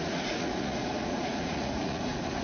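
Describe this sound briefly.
A film soundtrack's rushing-water effect for torrential rain and flooding waterfalls, played through theater speakers.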